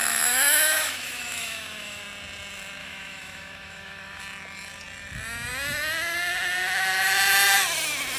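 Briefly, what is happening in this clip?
The small Pro.15 nitro engine of a Traxxas Nitro Rustler RC truck, freshly broken in, revving up and down as the truck is driven.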